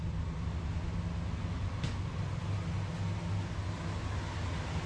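1977 Ford LTD's V8 engine idling steadily after a fresh tune-up (new plugs, plug wires and distributor cap), with a tiny misfire that is barely audible.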